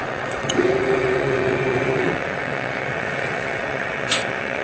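Longer LK4X 3D printer's stepper motors moving the print head and probe into position for automatic bed levelling: a steady one-pitch hum for about a second and a half, with a few light clicks, over a steady hiss.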